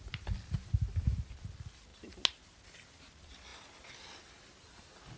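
Handling noise of a fold-out pop-up book being picked up and pulled open: soft low knocks and rustles, then one sharp click about two seconds in, followed by only faint ticks.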